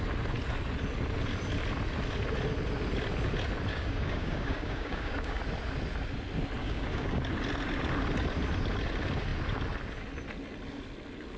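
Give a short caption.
Mountain bike riding down a dirt trail, heard from a camera on the chin of a full-face helmet.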